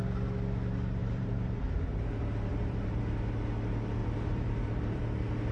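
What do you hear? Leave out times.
Pickup truck engine running steadily at cruising speed while driving.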